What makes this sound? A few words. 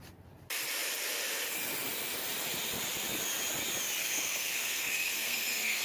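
angle grinder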